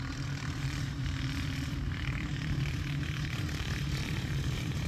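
Racing lawn mower's small engine running steadily at a low, even drone as it drives along the track.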